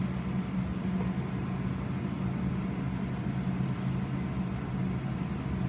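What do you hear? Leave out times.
Kitchen ventilation fan running with a steady low hum.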